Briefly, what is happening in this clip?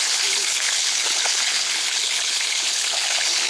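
Skin-on chicken pieces sizzling in hot oil in a pan: a steady crackling hiss with fine pops.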